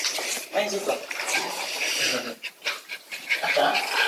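Low murmured voices in the room, with a small dog panting.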